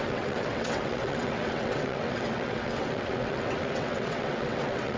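Steel parts of a sharpener jig being handled and set against each other, a sharp metal click at the start and a couple of lighter taps within the first second, then only a steady background hum.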